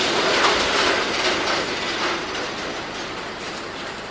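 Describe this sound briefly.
Four-wheel tram with trailers running along street track, its wheels rumbling and clattering on the rails.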